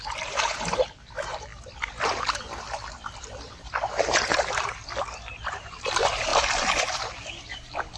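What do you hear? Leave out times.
Muddy paddy water splashing and sloshing in irregular bursts as a person wades and gropes with his hands through the shallow water.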